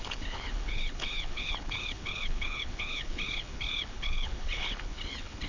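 A bird calling: a steady series of short, arched notes repeated about three times a second, starting about half a second in, fairly faint.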